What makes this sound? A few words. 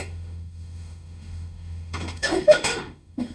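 dishes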